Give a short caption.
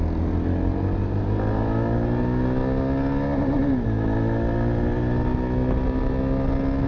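Yezdi Adventure's 334 cc single-cylinder engine accelerating hard from a roll.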